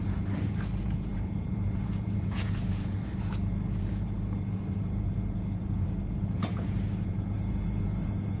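Steady low background hum, with a couple of faint, brief knocks and scrapes as a laptop's aluminium case is handled and turned over on a desk, about a third of the way in and again past the middle.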